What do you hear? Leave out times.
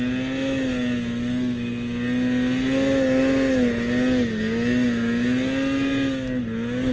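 Two-stroke snowmobile engine held at high revs while the sled ploughs through deep powder.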